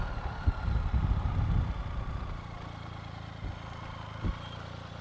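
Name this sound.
vehicle engine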